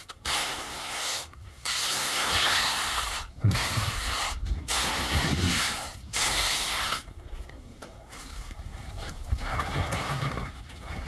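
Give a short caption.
Hand trowel scraping and smoothing wet cement in repeated strokes, a gritty swish with each pass.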